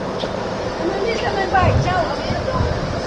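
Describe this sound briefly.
People talking on the street, a few short phrases of speech over a steady background hiss.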